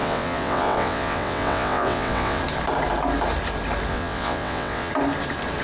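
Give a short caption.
Thick fish-head and lentil curry simmering in a frying pan while a wooden spatula stirs it.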